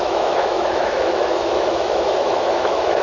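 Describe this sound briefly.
Steady sound of running water feeding the garden's koi pond, with scattered small splashes.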